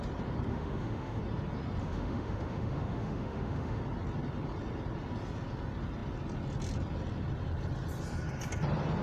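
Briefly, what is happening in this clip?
Car cabin noise while driving on a wet road: steady tyre and engine noise.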